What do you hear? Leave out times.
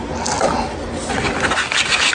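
Paper towel rubbing and rustling as a syringe and a foil drink pouch are wiped down.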